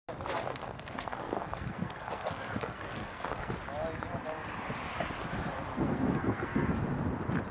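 Wind buffeting a camcorder microphone outdoors, a steady rumbling noise that cuts in abruptly just after the start, with faint voices talking in the background.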